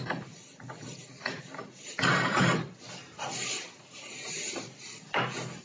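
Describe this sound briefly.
Plywood star knobs handled by hand: wood rubbing and sliding on wood, with irregular knocks and clicks as the knobs are turned, slid and set down.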